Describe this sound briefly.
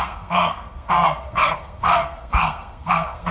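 White cockatoo squawking.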